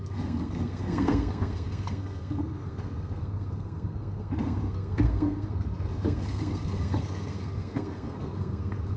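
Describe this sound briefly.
Liebherr 954 excavator's diesel engine running steadily under load.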